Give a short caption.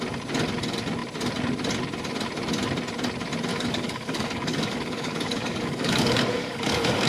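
Moskvich-403's four-cylinder overhead-valve engine idling just after its first start, running unevenly because its ignition timing still needs correcting.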